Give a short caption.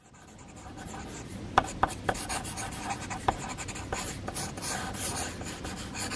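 Pencil scratching on paper in quick sketching strokes, with a few sharp ticks among them.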